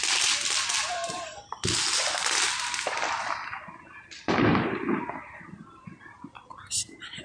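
Fireworks going off: two loud bangs about two and a half seconds apart, each trailing off in a long echo, followed by a few fainter pops near the end.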